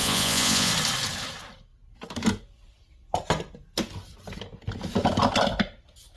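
Food processor pulsed for about two seconds, its blade chopping pumpkin seeds, then stopping. Several short knocks and clatter follow as the processor bowl is handled.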